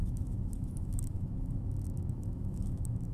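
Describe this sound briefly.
Car interior road noise as the car pulls away from a standstill and drives on.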